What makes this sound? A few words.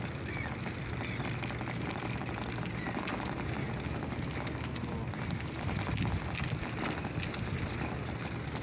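wind noise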